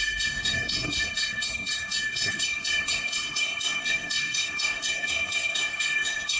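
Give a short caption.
Railroad crossing bell ringing in steady, rapid strokes while the gates are down.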